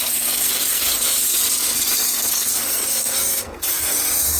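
Cordless Coiljet power washer spraying water into a mini-split's blower wheel: a steady hiss of spray over a low pump hum, with a brief break about three and a half seconds in.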